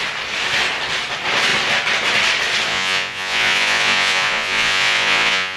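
Ferret digging and scrabbling through loose soil in a plastic tub: a rough scratching rustle that swells in two long bouts and dies down near the end.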